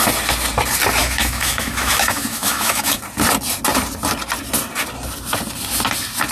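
A sheet of paper being handled and folded along pre-creased lines: irregular rustling with many sharp crackles as the folds are worked.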